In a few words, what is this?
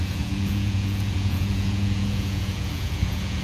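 engine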